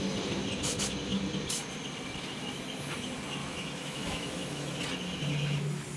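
A steady low mechanical hum, with a couple of short, sharp hisses about a half and one and a half seconds in.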